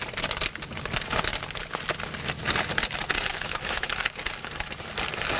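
Irregular crinkling and crackling of plastic packaging, handled while rummaging in a refrigerator.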